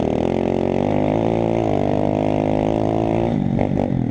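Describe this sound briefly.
Pit bike's single-cylinder four-stroke engine running under riding load on a rough dirt trail, its revs rising and falling repeatedly as the throttle is worked, with frequent knocks and rattles from the bike over rocky ground.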